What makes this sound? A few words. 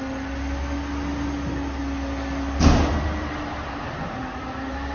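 garbage truck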